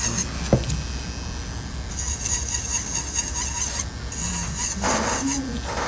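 Saeshin Briant B-170 electric nail drill running faintly. Its high whine comes and goes as the bit grinds and sands at the cuticle and nail fold. There is a single sharp click about half a second in.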